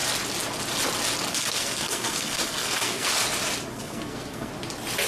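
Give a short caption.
Plastic bag of English muffins crinkling and crackling as it is opened and handled.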